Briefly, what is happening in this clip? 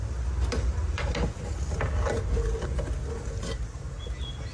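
Sparse metallic clicks and knocks over a low steady rumble around a large aluminium pot of pig intestine boiling with lemongrass, as from the ladle knocking against the pot.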